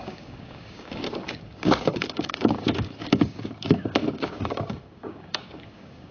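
Rapid, irregular knocking and slapping against the kayak, starting about one and a half seconds in and lasting about four seconds: a small bass thrashing and throwing the hook.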